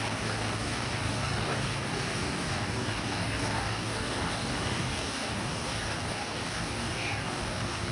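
Steady rush of flowing water with a low, steady hum underneath.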